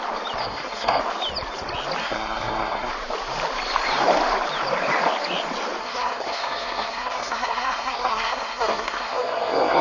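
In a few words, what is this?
water splashing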